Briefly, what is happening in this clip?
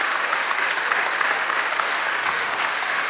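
Audience applauding in an auditorium.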